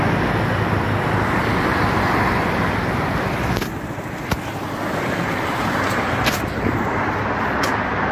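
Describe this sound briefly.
Wind and road noise from a vehicle travelling at speed, a steady rush with a low engine hum.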